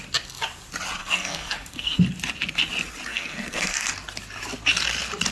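Small plastic toy cars pushed and rolled across a hardwood floor, clicking and knocking against the boards and each other, with one louder thump about two seconds in.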